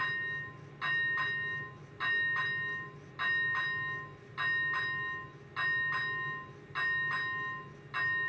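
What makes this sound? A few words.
crossing bell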